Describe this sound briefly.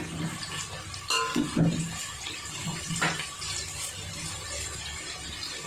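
Sliced onions hitting hot oil in a deep aluminium pot.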